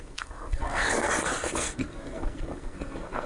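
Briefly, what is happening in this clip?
Eating sounds from a man eating boiled fish head and rice by hand: chewing.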